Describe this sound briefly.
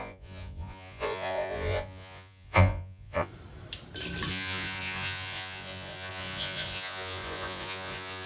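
Chef's knife slicing cucumber on a wooden cutting board: runs of quick, even chops.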